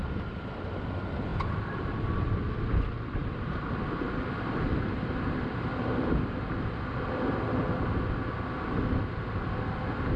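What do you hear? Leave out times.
Vehicle engine running with wind buffeting the microphone.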